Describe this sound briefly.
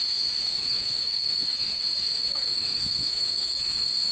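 Chorus of cicadas calling in the trees: a loud, steady, high-pitched drone.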